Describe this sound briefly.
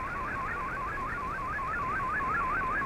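MFSK64 picture transmission received off a shortwave broadcast.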